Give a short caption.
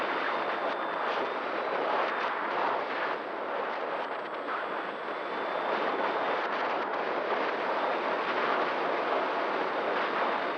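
Wind rushing over the onboard camera of an electric RC flying wing in flight, with a faint steady whine from its motor and propeller.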